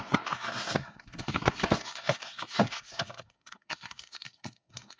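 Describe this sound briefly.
A cardboard Donruss Optic football blaster box is opened by hand: the flaps are pulled up and the foil card packs are tipped out onto the table. It makes a quick, irregular run of crinkles, scrapes and taps.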